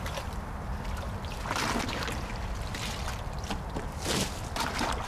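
Pond water sloshing and splashing as it is scooped out with a bucket and tipped out, by someone wading in the water. There is one splash about one and a half seconds in and two more near the end.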